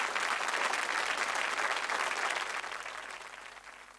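Studio audience applauding, steadily fading out until it cuts off at the end.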